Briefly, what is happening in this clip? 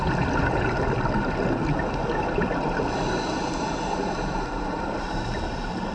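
Steady rushing and bubbling water noise with a few faint ticks.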